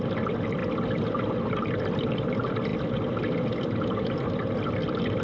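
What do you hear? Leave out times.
Steady rush of moving water, a continuous even wash with no breaks.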